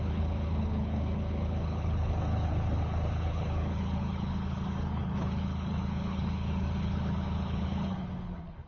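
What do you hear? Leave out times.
Bobcat 443 skid-steer loader's engine running steadily, heard from the operator's cab.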